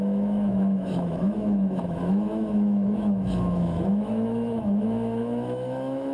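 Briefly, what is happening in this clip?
Ford Fiesta R2 rally car's 1.6-litre four-cylinder engine, heard from inside the cockpit while driven hard on a stage. The revs climb and drop again and again with gear changes.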